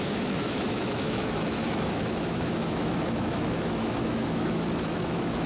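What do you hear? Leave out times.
A 1932 Burmeister & Wain eight-cylinder double-acting two-stroke diesel engine running steadily. It gives a loud, even mechanical clatter over a steady low hum.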